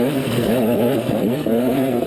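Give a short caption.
Dirt bike engine running hard under load, its pitch rising and falling constantly with the throttle and gear changes.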